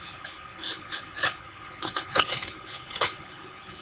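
A thin homemade knife blade, cut from an old wood-saw blade, carving into a block of solid wood: several short, irregular scraping cuts with small clicks.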